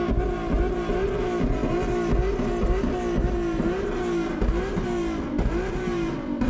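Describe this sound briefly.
Car doing drifts and donuts: the engine revs rise and fall quickly while the tires squeal.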